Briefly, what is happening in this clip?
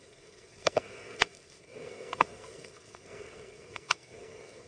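Scattered sharp taps and clicks, about eight of them at uneven spacing, some with a brief ring, over a low hiss.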